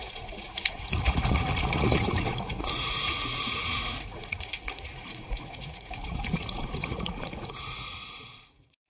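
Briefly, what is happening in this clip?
Muffled underwater sound through a camera housing.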